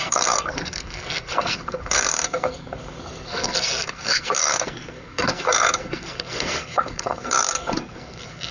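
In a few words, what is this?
ratchet wrench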